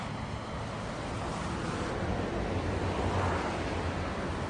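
Steady rush of highway traffic, the noise of cars driving past with a low hum beneath, swelling slightly about three and a half seconds in.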